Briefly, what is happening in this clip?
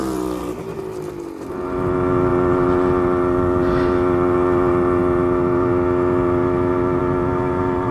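1972 Yamaha LT2 100 Enduro's 100cc single-cylinder two-stroke engine running under way.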